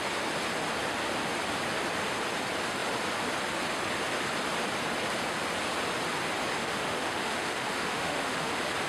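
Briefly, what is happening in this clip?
Waterfall pouring onto rocks: a steady rush of falling water.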